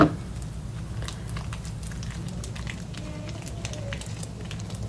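Homemade glitter-glue slime squeezed and stretched by hand, giving faint, scattered sticky clicks and squishes.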